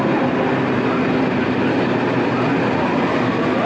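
Locomotive-hauled regional passenger train rolling past along the platform, an electric locomotive and its coaches: a steady rumble with a whine that rises slightly near the end.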